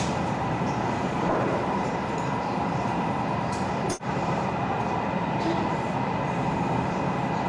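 Steady, loud roar of the gas burners and combustion blowers in a glassblowing hot shop, with faint steady hums in it. There are a few brief hisses, and a sharp click with a momentary dropout about halfway through.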